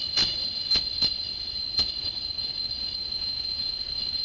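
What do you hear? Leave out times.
Historic train running through a tunnel, heard from an open carriage window: a steady high-pitched wheel squeal over the rumble of the run.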